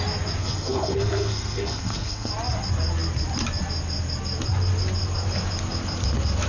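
Insect chirping in a steady, fast, even pulse of a high tone, about six chirps a second, over a low hum, with a few sharp clicks as the television's circuit board and wires are handled.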